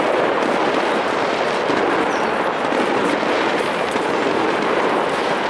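Loud, steady din of a crowd with a dense crackle of firecrackers running through it.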